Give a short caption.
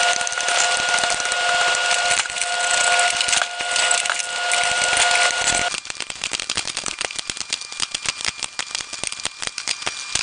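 Small metallic clicks and rattles of rocker box nuts being threaded onto their studs on a Shovelhead cylinder head.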